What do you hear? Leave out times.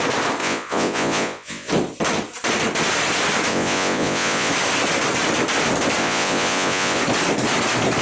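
A string of about a thousand small firecrackers (a 1000-wala ladi) going off in a rapid chain of cracks.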